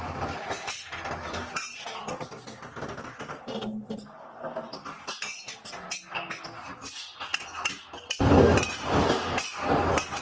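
Metal clinks and knocks of a steel cylinder foot ring being handled against the steel rolls of a ring-forming machine, over a low machine hum that grows louder about eight seconds in.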